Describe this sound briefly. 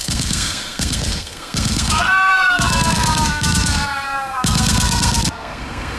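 Bursts of rapid automatic gunfire from an action film's soundtrack.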